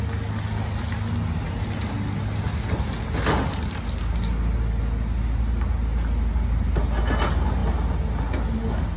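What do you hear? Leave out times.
Heavy-equipment diesel engine running steadily at a low drone.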